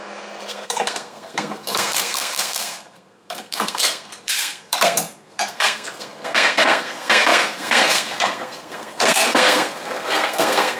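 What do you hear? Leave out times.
Metal tools, bolts and frame parts clinking and knocking in quick, irregular strikes on a steel workbench as an old wheelchair frame is taken apart.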